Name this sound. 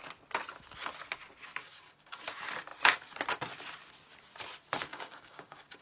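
packaging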